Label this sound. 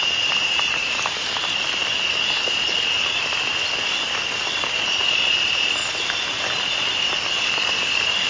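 rain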